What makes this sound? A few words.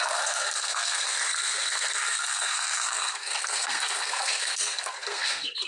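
tap water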